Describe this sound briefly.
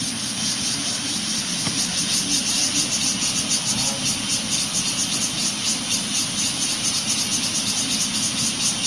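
A steady chorus of insects chirping in a fast, even, shrill trill.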